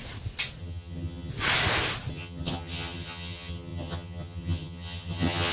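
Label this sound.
rustling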